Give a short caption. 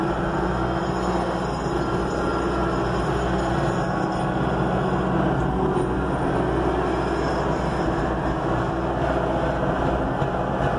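Tractor engine running steadily, with a dense, even rumble and rattle.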